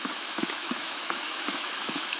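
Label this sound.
footsteps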